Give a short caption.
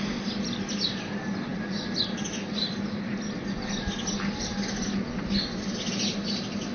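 Small birds chirping in many short, high calls scattered throughout, over a faint steady low hum.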